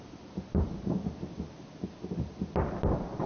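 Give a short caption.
Aerial firework shells bursting in a rapid barrage, many booms and bangs overlapping.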